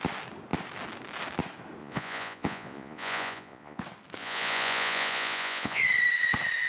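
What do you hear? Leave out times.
WECO Kolosseum XXL 70-shot firework battery firing: a rapid run of shots and aerial bursts, one after another.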